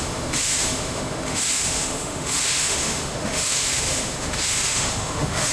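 Honeybees at a hive entrance buzzing faintly and steadily over a low background rumble, with a soft hiss that swells about once a second.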